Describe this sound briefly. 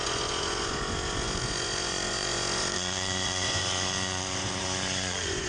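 Small dirt bike engine running under the rider as it is ridden along a gravel track.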